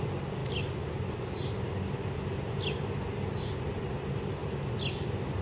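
Outdoor ambience of insects buzzing steadily, with short high falling chirps every second or so, over a low steady rumble.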